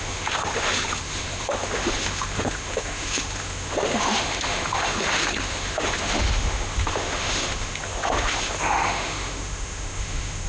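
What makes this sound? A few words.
kayak paddle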